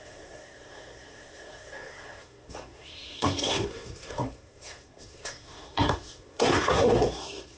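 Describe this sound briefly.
Hands mixing raw turkey wings with seasonings and chopped onions in a pot.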